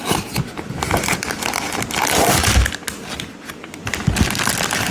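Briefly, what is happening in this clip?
Plastic and paper packaging crinkling and rustling as it is handled, in irregular bursts with a few louder scrunches.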